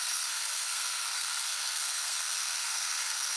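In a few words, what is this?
angle grinder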